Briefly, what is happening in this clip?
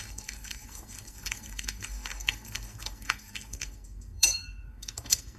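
Chopsticks clicking and scraping against a ceramic bowl while stirring thick noodle seasoning sauce.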